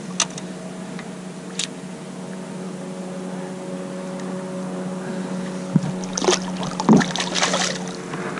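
Small cutthroat trout released beside a kayak: a steady low hum throughout, two sharp clicks early, then a cluster of knocks and splashes about five and a half to seven and a half seconds in as the fish goes back into the water, the loudest about six and a half seconds in.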